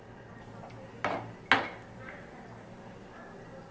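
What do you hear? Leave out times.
A metal ladle knocking against a large aluminium cooking pot while stirring curry.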